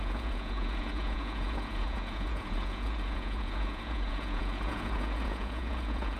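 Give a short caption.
Bensen gyrocopter's engine and propeller running steadily in flight, heard from an on-board camera: a constant low rumble under a dense rushing noise, with no change in engine speed.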